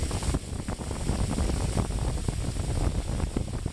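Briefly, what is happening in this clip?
Wind buffeting the microphone of a camera held at a moving vehicle's window, over the rushing hiss of rain and water spray, with a heavy low rumble and small irregular knocks underneath.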